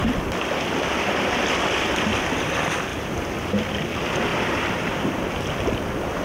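Steady hiss of the sea lapping at a pebble beach, with a few faint clicks of pebbles shifting.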